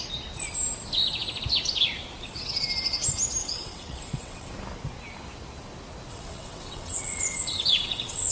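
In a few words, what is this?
songbird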